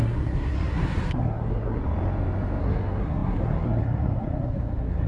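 Motorcycle engine running under heavy wind rush on a helmet-mounted microphone that has lost its foam windscreen. The high hiss of the wind drops away abruptly about one and a half seconds in, leaving the low rumble.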